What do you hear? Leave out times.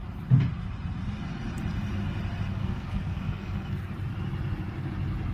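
Heavy engines of a big tractor and a stuck garbage truck running under load as the tractor drags the truck through a ditch by a chain.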